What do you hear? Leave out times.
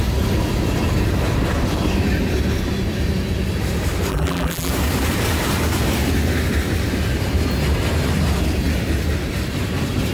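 Freight train cars rolling past close by.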